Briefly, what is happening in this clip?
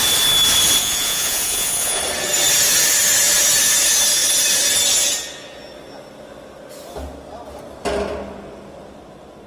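Servo-tracking circular cutting saw of a square-pipe roll forming line cutting off a length of the welded steel square tube.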